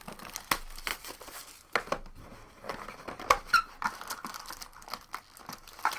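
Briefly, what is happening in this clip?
Trading-card box packaging being torn open and its plastic and foil wrapping crinkled and crumpled.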